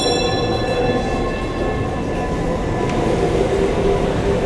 Maastricht, Pays-Bas - Water mill
Into narrow cobblestones streets, a German tourists group is visiting Maastricht. I'm entering into a bakkery, behind there's an enormous water mill. At the end, a Spanish tourists group leaves with the bikes.
Maastricht, Netherlands, 20 October 2018